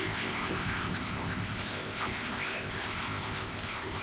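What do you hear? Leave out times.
Loaded CSX coal hopper cars rolling past at close range: steady, loud noise of steel wheels running on the rails.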